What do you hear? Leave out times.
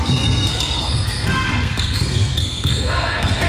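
Basketball bouncing and dribbling on a hardwood gym floor amid shouting voices, echoing in the large hall.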